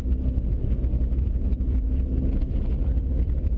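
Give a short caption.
Car engine and road noise heard from inside the cabin while driving, a steady low rumble. The engine note rises a couple of times as the car picks up speed.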